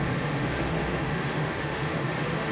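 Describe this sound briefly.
Steady hissing noise of a running appliance.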